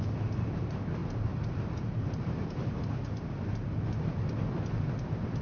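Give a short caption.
Freight cars of a CSX train rolling steadily across a steel girder railway bridge, a continuous rumbling noise.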